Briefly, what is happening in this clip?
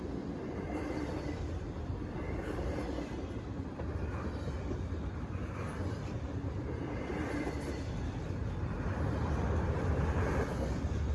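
Double-stack container well cars of a freight train rolling past close by. A steady, loud rumble of steel wheels on rail, with repeated clickety-clack as the wheels cross rail joints.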